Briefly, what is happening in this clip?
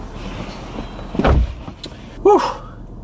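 A person getting into a car: knocks and rustling.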